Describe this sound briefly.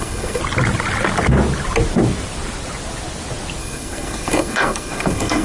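Knocks and clunks from a small metal boat's hull as a man in rubber boots moves about in the bow and climbs out onto the launch.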